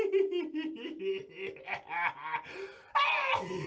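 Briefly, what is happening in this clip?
Man laughing hard in long runs of rapid, staccato ha-ha pulses that break off and start again a few times.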